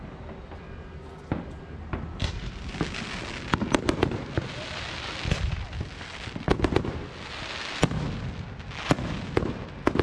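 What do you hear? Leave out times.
Aerial fireworks shells bursting in quick, overlapping succession: many sharp bangs, each trailing into a low rumbling echo, with a steady hiss between them.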